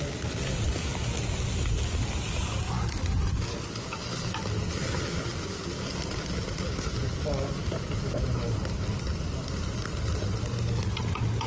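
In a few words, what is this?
frying food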